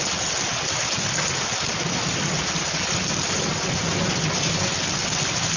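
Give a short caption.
Heavy rain pouring steadily onto wet pavement and standing water, a dense even hiss with no let-up.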